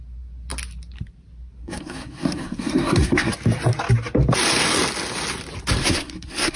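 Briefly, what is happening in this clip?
Paper and cardboard packaging rustling and crinkling in uneven bursts as a shoe box is unpacked from its tissue paper.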